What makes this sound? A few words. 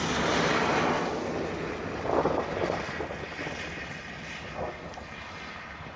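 vehicle engine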